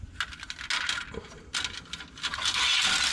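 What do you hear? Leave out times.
White styrene sprues of a Revell plastic model kit clicking and clattering against each other as they are lifted and pulled apart.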